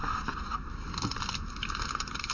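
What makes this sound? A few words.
booster pack wrapper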